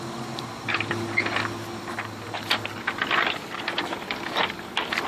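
Footsteps crunching on loose rock gravel, with irregular crunches starting about half a second in, over a low steady hum that fades out about two and a half seconds in.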